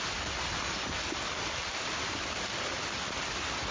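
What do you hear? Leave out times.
Steady rain falling on rainforest leaves, an even hiss, with a few scattered soft thumps from walking and handling the camera.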